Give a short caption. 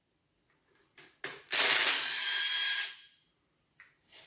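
Cordless power driver spinning out the rocker arm bolts on a 5.9 Magnum V8's cylinder head.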